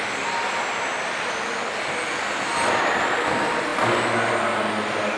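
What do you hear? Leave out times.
Several 1:10 scale 4WD electric RC touring cars racing, their motors whining up and down in pitch as they speed up and slow for corners, over a steady hiss.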